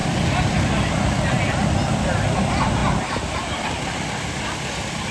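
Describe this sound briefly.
A man laughs briefly.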